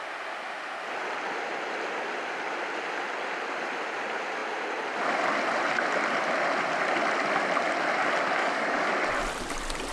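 Berry Creek, a small mountain trout stream, rushing and splashing over rocks as a steady water noise that gets louder about halfway through. Near the end it becomes closer and uneven, with a low hum added.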